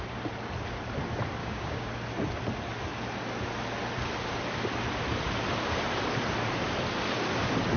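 Whitewater rapids rushing around a canoe's bow, a steady roar of water that gets louder as the canoe runs into the rapids. A brief rising whoop sounds right at the end.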